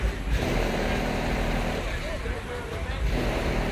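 Low, steady engine rumble from a Chevrolet Camaro rolling slowly past, with people talking nearby.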